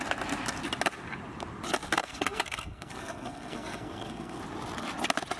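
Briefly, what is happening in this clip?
Skateboard wheels rolling over rough asphalt with a steady rumble, broken by a series of sharp clacks of the board striking the ground.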